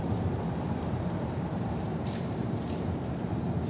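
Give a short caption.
Inside a moving city bus: a steady low rumble of engine and road noise, with scattered rattles and clicks.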